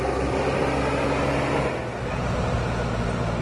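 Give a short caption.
ACE AX-124 backhoe loader's diesel engine running under working load while the machine grades loose soil, a steady engine note whose pitch shifts now and then with the revs.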